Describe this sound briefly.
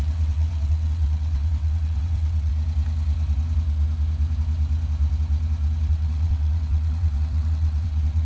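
Fox Body Mustang's 302 (5.0 L) small-block Ford V8 idling steadily at about 1,300 rpm. The idle is set high for tuning on a newly fitted Holley Terminator X ECU.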